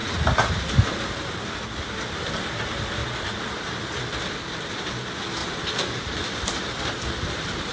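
Steady rain falling, with a few sharp crackles from the wood fire, the loudest about a second in.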